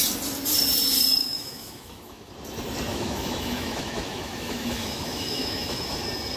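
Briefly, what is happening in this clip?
WAP7 electric locomotive and its passenger coaches passing.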